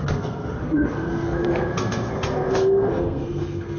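Elevator car floor buttons on a Mitsubishi elevator panel clicking as they are pressed, several presses in a row with no confirmation beep. A steady low tone runs under the clicks from about a second in, loudest near the end.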